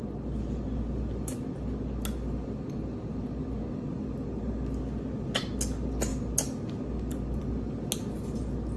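Close-miked mukbang eating sounds: chewing and fingers handling wet, sauced seafood-boil food, with squishy noises and a few sharp clicks, several of them bunched together past the middle.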